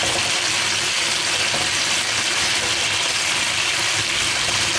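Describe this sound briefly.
Chicken pieces frying in oil in a pan: a steady sizzle.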